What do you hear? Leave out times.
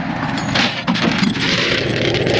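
Steel tow chains clinking and rattling, handled and dragged over a flatbed tow truck's diamond-plate steel deck, with scattered sharp clanks.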